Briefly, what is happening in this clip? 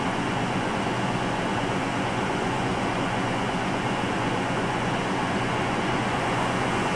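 Steady cabin hum of a Nissan Diesel Space Runner RA city bus with its diesel engine idling while stopped.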